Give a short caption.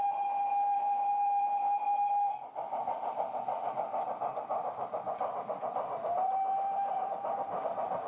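Wheeltappers DCC sound in a Bachmann ROD 2-8-0 model steam locomotive.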